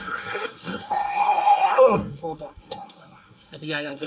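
Cattle lowing: one long call about a second in, held steady and falling in pitch at its end.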